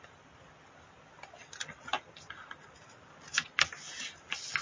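Sheets of origami paper being handled and creased by hand. After a quiet second or so come short crinkles and clicks of paper, then a brief rustle as the paper slides and is pressed flat near the end.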